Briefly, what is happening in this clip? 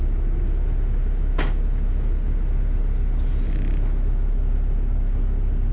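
A double-decker bus in motion, heard from inside the cabin: a steady low engine and road rumble with a faint constant hum.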